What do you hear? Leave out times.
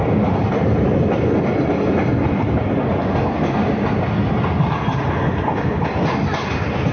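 Tezgam Express passenger coaches running along the track: a steady rumble of wheels on rails with a continual clickety-clack over the rail joints, heard from the side of a moving coach.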